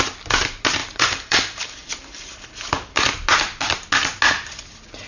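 A deck of oracle cards being shuffled by hand, the cards slapping together in a quick, uneven run of sharp clicks with a short pause about halfway through.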